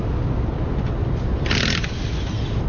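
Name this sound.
vehicle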